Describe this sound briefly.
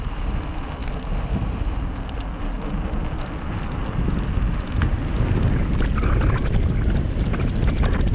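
Tyres rolling fast down a gravel track.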